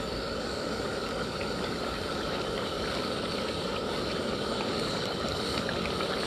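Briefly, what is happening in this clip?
A steady low rumble.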